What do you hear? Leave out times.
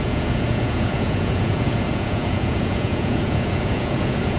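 Steady engine and road noise inside a Setra touring coach's cabin as it drives along, an even rumble and hiss with no change.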